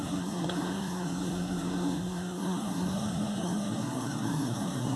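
Steady mains hum from a 1973 Admiral 12-inch hybrid tube and solid-state colour TV, heard through the set's speaker as an unchanging low buzz with several even overtones. The owner says the hum grows louder the longer the set is on, and he is concerned about it.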